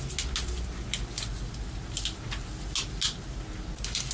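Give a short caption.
Scattered light clicks and scrapes of a small screwdriver and multimeter probe leads being worked on a dimmer board's screw terminals.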